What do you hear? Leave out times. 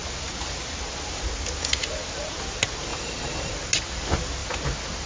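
Pliers working red enamelled copper wire coiled on a thin steel rod.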